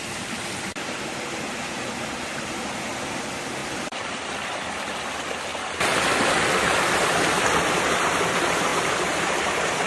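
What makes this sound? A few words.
stream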